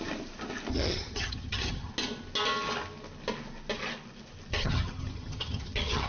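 Metal spatula scraping and clinking against a wok while chicken cooks in a chili paste, sizzling steadily. A dull thump about four and a half seconds in.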